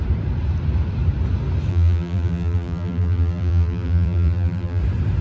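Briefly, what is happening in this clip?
A steady low rumbling noise with no breaks.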